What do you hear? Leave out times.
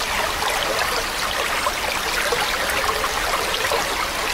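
Calm river water flowing steadily, an even rushing babble with fine trickling detail and no breaks.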